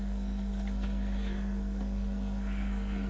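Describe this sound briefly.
Steady electrical hum, a buzz made of many evenly spaced tones, with a faint click or two.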